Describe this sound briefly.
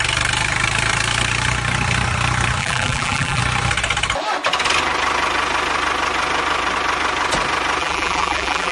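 Tractor engine running steadily with a low throb.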